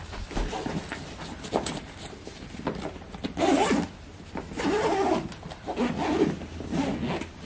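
Backpack zipper being pulled in several short strokes, with rustling of the bag around them.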